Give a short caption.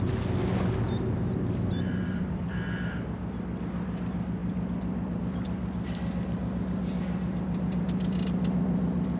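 Ship diesel engines droning steadily, a low pitched hum, from the tugs and the large ro-ro car carrier they are handling.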